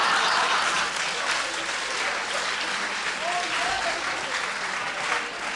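Audience applauding, loudest at the start and slowly dying away, with a few faint voices among the claps.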